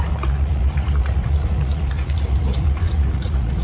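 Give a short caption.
Small dogs licking and lapping wet food and broth from a spoon and bowls, a run of faint wet ticks and smacks over a steady low hum.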